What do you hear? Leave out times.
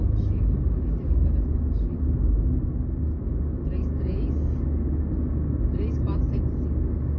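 Car driving on an asphalt road, heard from inside the cabin: a steady low rumble of engine and tyre noise with a faint steady hum, and scattered short clicks.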